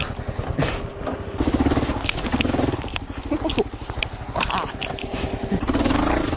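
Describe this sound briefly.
Kawasaki KLR650's single-cylinder four-stroke engine revving up and falling back in repeated surges, with scattered knocks and scrapes over it.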